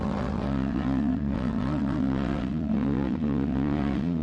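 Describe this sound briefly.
ATV engine running under way.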